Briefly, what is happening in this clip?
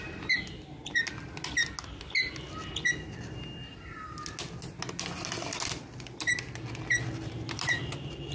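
Rainbow lorikeet pecking and nibbling cooked rice from a plastic tub.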